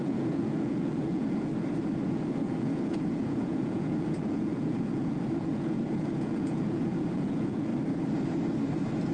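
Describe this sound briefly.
Steady in-flight cabin noise of a Boeing 777-300ER heard from a window seat beside the wing: the drone of its GE90-115B engines and the rush of air along the fuselage, an even deep rumble.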